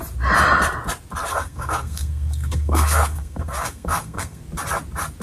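Felt-tip marker writing on paper: a run of short, faint scratchy strokes that start and stop letter by letter.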